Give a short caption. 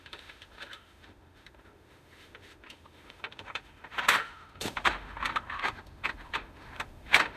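Metal RV patio awning support arm being unhooked from its wall bracket and swung down: scattered metallic clicks and rattles.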